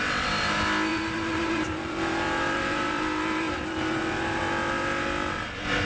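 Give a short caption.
Onboard engine sound of a Formula 3000 single-seater racing car driven hard on track. The engine pitch climbs again and again, with brief sudden breaks between the climbs and some falling stretches as the car slows for corners.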